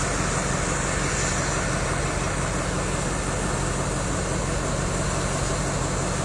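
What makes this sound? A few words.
diesel locomotive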